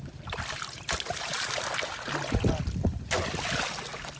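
Shallow muddy water sloshing and splashing as people wade and dig through it, with two sharp smacks, about a second in and again about three seconds in.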